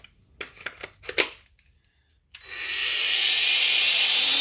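A few light clicks and knocks, then about two and a half seconds in a Ferrex 40 V cordless angle grinder spins up straight away and runs steadily at full speed with a high whine.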